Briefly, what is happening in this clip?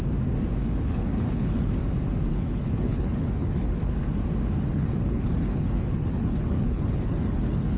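Steady low rumble of engine and rushing air inside the cabin of a Boeing 737-800 on final approach, heard from a window seat.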